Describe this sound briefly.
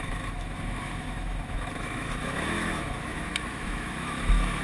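ATV engine running under throttle on a dirt trail, its pitch rising and falling as it revs.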